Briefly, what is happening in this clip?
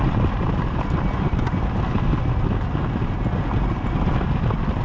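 Tramper TWS electric all-terrain mobility scooter on the move, its tyres crunching over rough ground and gravel, with wind buffeting the microphone.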